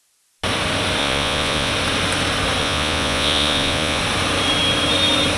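Steady traffic noise on a flooded road, with a vehicle engine running as a low hum under it. It starts abruptly about half a second in.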